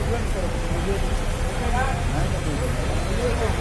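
People talking in short bursts over a steady low rumble of vehicle noise.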